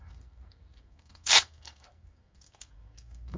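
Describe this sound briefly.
Clear plastic film crinkling and rustling.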